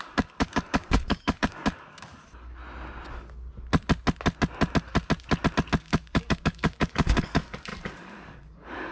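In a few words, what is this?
airsoft rifle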